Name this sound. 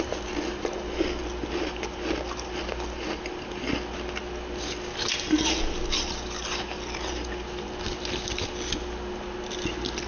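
ice crunching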